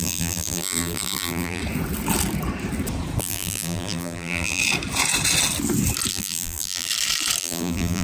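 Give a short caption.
Whole black peppercorns sprinkled by hand into glass jars, falling in short bursts of crisp patter.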